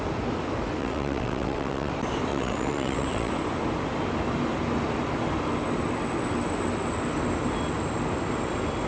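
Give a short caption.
Steady road traffic noise with a continuous low rumble.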